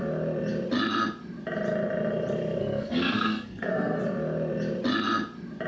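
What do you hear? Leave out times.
Male koala bellowing its mating call.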